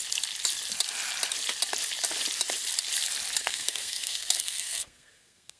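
Vegetables sizzling as they fry in a metal pot over a wood fire, a dense hiss with many sharp crackles as they are stirred. The sizzle cuts off suddenly near the end, leaving only a few faint ticks.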